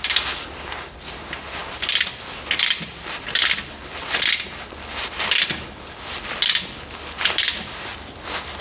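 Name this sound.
ratchet wrench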